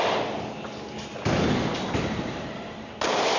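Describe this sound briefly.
Semi-automatic rifle shots fired by a practical-shooting competitor.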